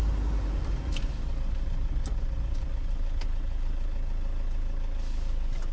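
Steady low engine and road rumble of a car driving, heard from inside the cabin, with a few faint clicks.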